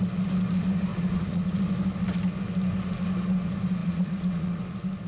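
A loud, steady low hum with an even hiss over it, unchanging throughout.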